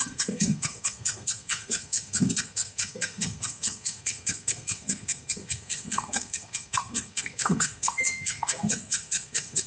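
Felting needle stabbing into wool roving on a small figure, a faint, fast, even ticking of about five pricks a second, pulled over the fibres to flatten the folds.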